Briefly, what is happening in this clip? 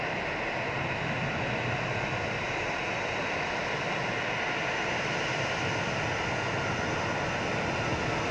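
Airbus A320-216 with CFM56-5B turbofans taxiing at low thrust: a steady jet whine and rush that grows slightly louder and lower-pitched as the airliner draws alongside.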